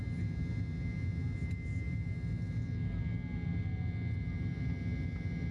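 Inside the cabin of a turbofan jet airliner climbing after takeoff: a loud, steady engine rumble with a steady high whine over it.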